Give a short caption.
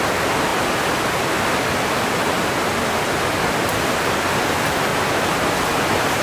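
Steady rush of a fast mountain river tumbling over rocks and through whitewater riffles.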